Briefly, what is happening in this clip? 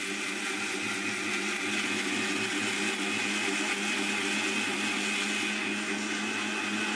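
Maharana mixer grinder's motor running at full speed, grinding coarse granulated sugar into powdered sugar in its steel jar.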